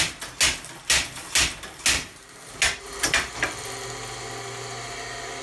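Shop-built Da Vinci cam power hammer, driven through a slack-belt clutch, striking its tooling at about two blows a second. The blows stop about three and a half seconds in, leaving the steady hum of its belt drive.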